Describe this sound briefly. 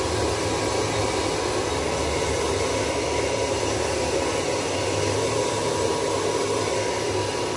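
Handheld hair dryer blowing steadily on a freshly bathed Shih Tzu puppy.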